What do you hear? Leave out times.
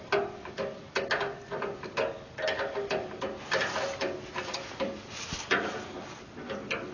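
A hand wrench clicking and clinking on a half-inch fuel line fitting as it is worked loose on the carburetor of an International 240 tractor. The short metallic clicks come at an irregular pace.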